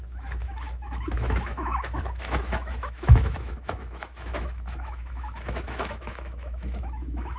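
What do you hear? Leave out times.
Two guinea pigs making dominance sounds: runs of low rumbling and sharp clicking teeth chattering.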